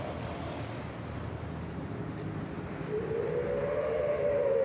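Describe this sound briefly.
Roadside traffic noise.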